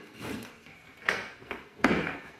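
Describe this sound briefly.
A large cardboard box being opened and handled: a series of cardboard scrapes and rustles as the flaps are worked open and plastic packing straps pulled off.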